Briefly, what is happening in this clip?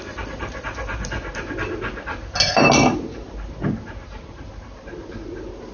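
Knife cutting raw pork on a wooden chopping board.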